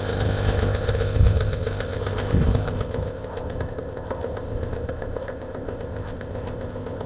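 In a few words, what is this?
moped engine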